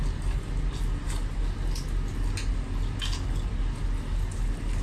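Close-miked eating sounds: scattered wet mouth smacks and clicks of someone chewing food, a few spread across the stretch, the strongest about three seconds in, over a steady low hum.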